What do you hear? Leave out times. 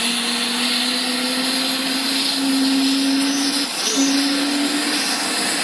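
Eurocopter AS350 Écureuil helicopter's turbine engine running up on the pad.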